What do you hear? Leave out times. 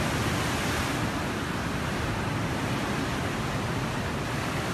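Sea waves surging into a rock sea cave, a loud continuous rush of churning white water that swells and eases as each surge comes in.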